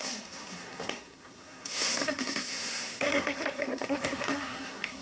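Sugar tipped from a ceramic bowl into a multicooker's inner pot, with a soft hiss of pouring grains about one and a half seconds in. A short, steady humming tone of just over a second follows and is the loudest sound.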